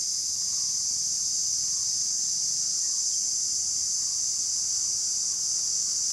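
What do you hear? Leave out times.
Cicadas buzzing in a loud, steady, unbroken high-pitched drone, with faint bird chirps now and then.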